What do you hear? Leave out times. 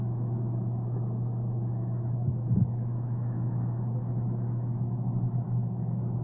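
A steady low mechanical hum.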